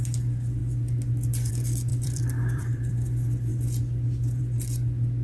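Light rustling and scattered soft clicks of paper and double-sided tape being handled and pressed by hand, over a steady low hum.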